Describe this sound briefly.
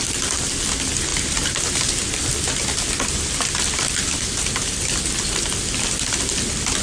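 Snow crunching and crackling: a continuous fine crackle with many scattered sharper clicks over a low rumble.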